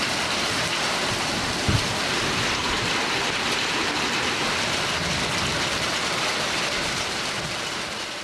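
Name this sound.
rain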